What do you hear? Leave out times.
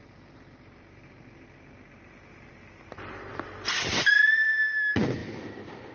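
Whistle rocket motor burning STRIKE whistle fuel while lifting a payload of almost a kilo.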